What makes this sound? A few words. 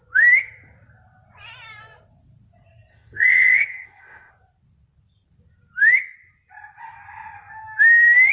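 whistle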